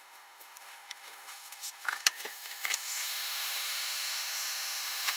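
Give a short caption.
Small clicks and rustles of wires being handled.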